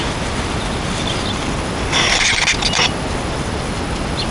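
Brief rustling with a few sharp clicks about two seconds in, from handling a fishing rod among tall grass, over a faint steady outdoor background.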